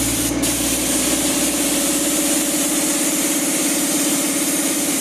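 Paint spray gun hissing steadily while an air compressor hums beneath it. Both cut off suddenly at the end.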